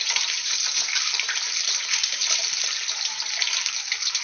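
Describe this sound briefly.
Peeled hard-boiled eggs sizzling in hot mustard oil in a kadai: a steady, crackling hiss of frying.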